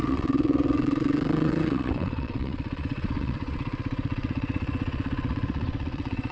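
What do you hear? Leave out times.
Dirt bike engine running at steady, raised revs.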